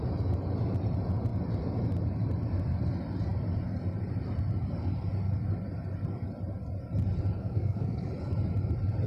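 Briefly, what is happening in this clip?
Steady low rumble of road, tyre and engine noise inside a car cruising on a freeway.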